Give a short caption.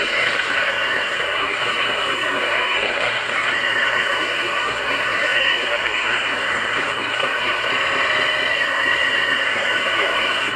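1/14-scale RC hydraulic excavator working as it digs and swings a load. It makes a steady mechanical whine with several tones, which dips and recovers in pitch a few times as the machine takes load.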